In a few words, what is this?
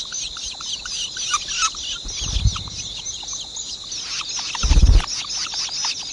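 bird chicks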